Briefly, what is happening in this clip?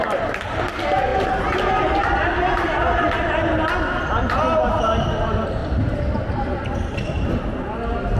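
A handball bouncing repeatedly on a sports-hall floor during play, with voices calling out and chatter echoing around the hall.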